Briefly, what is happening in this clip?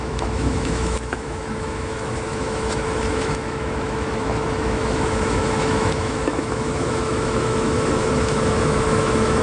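Rengginang (sticky-rice crackers) frying in hot oil in a pan: a steady sizzle, with a steady hum underneath.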